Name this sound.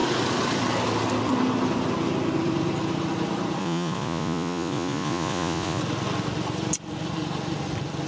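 vehicle engine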